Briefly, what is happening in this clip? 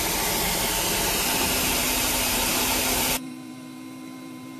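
Spindle of a home-built PrintNC Pro CNC router peck drilling 6061 aluminium plate, the drill retracting and plunging again, under a loud steady hiss of the air nozzle blowing on the cut.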